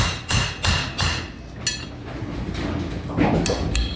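Claw hammer striking the steel shaft and wheel hub of an AMF 82-30 vertical ball lift: four quick, ringing metal blows about three a second, then a pause and a few lighter taps near the end. The hammering is driving a badly seized shaft out through the wheel's bearing.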